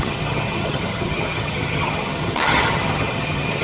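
A gymnast's feet landing on a balance beam: two sharp thuds a little over a second apart, the first about two and a half seconds in, over a faint steady hiss.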